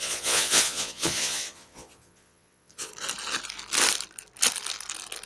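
Thin plastic bag and clear plastic toy wrappers crinkling and rustling as they are handled close to the microphone, stopping for about a second in the middle.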